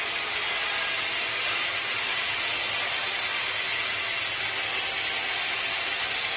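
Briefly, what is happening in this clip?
Sawmill band saw running and cutting lengthwise through a thick teak beam: a steady, hissing sawing noise from the blade in the wood over the hum of the machine.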